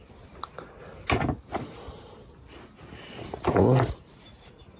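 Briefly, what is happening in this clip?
Hands fitting a foam air filter and handling the plastic air cleaner parts on a Briggs & Stratton V-twin: scattered plastic clicks and rubbing.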